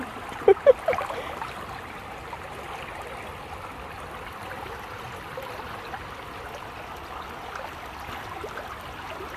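Small creek running steadily, its water rushing and trickling over a low drop through tangled roots and branches. Two short, louder sounds come about half a second in.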